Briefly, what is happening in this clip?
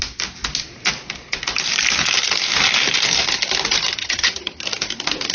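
Clear plastic protective film being peeled off a new dishwasher's stainless steel front.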